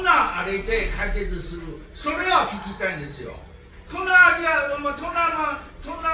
Ln., Gangshan Rd., Beitou Dist., Taipei City - Japanese conversation
On the phone in the room, and use of Japanese conversation, Binaural recordings, Sony PCM D50 + Soundman OKM II
Beitou District, Taipei City, Taiwan, November 2012